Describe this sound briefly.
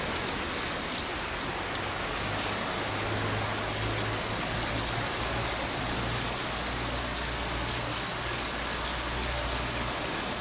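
Steady outdoor background noise.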